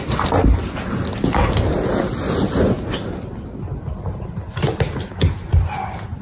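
Scattered light rustles and clicks of small objects being handled, such as a card and its packaging. The loudest come right at the start and about one and a half seconds in, then the sounds grow fainter and sparser.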